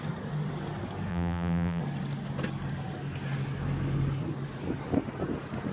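Motorboat engine running steadily, a low hum under wind and water noise.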